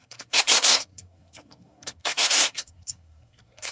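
Cordless drill bit reaming out the steel bore of a pillow block bearing, rasping against the metal in several short bursts to enlarge the hole.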